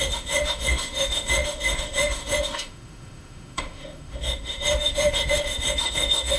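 Flat hand file rasping in quick, even strokes through the keyhole slot of a brass escutcheon blank, with a steady high ring from the brass. The strokes stop for about a second and a half around two and a half seconds in, broken by a single click, then start again.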